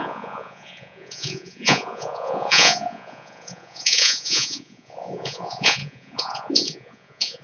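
A sealed pack of trading cards being torn open and handled: irregular tearing and crinkling with sharp snaps, the loudest about two and a half seconds in, and a short hissing tear a little after the middle.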